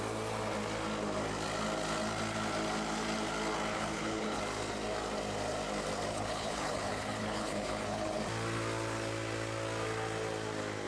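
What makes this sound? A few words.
lawn mower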